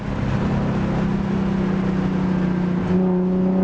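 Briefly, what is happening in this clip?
Infiniti G35 coupe's 3.5-litre V6 engine heard from inside the cabin while driving and shifting through the gears.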